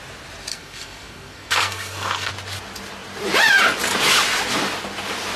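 Handling noises of clothes and a shoulder bag: a sudden rustle about one and a half seconds in, then the loudest sound, a short squeaky zip-like rasp about three and a half seconds in, and a click near the end.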